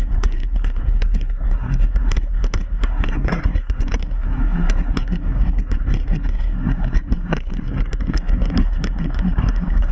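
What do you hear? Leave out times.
Mountain bike riding on a dirt trail: a steady low rumble of wind and tyre noise, with frequent clicks and rattles as the bike jolts over rough ground.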